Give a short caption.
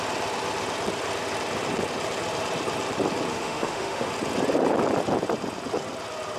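Motorcycle engine idling while stopped at an intersection amid city traffic.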